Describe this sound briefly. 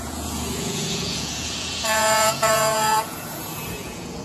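Semi trucks sounding their air horns over traffic rumble: two short blasts of the International 8600's single Grover 1680 air horn.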